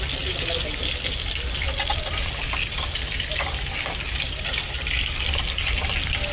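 Chicken leg pieces frying in oil in a kadai: a low, steady sizzle with scattered small pops and crackles.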